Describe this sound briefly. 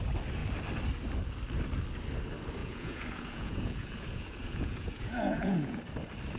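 Wind buffeting the microphone of a helmet-mounted action camera, mixed with the rumble of mountain bike tyres on a rough gravel trail during a fast downhill ride.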